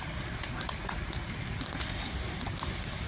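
Wood fire under a wok of fish crackling, with irregular sharp pops, the loudest about half a second in, over a faint low rumble.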